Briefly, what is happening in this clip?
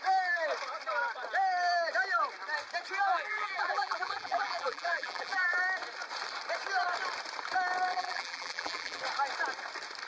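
A group of men shouting together while hauling a net of tuna by hand. After an abrupt cut, the steady low drone of a fishing vessel's engine and deck machinery takes over.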